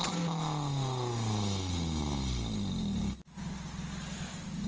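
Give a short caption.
Toyota Avanza four-cylinder engine revved again and again through a stainless 4-2 header, resonator and muffler, heard at the tailpipe with a crisp, dry note. Each blip rises sharply and the revs fall back slowly.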